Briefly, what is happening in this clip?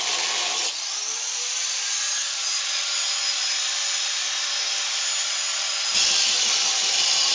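Angle grinder cutting through a seized steel U-joint held in a vise, a loud harsh grinding. Several times the wheel eases off the metal and the motor whine rises before it bites in again.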